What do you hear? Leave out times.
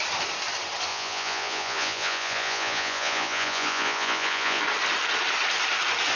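A brick-built toy electric railcar train running over plastic brick track.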